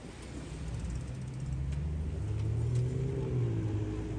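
A motor vehicle's engine running close by, a low hum that grows louder over the first few seconds, with its pitch dipping and rising slightly near the middle.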